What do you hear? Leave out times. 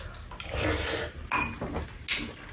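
Chopsticks and spoons clinking and scraping against bowls at a meal: scattered light clinks, a few ringing briefly.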